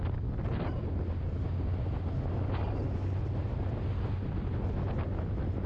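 Wind rushing over the microphone of a moving vehicle, steady and loud, over a constant low drone.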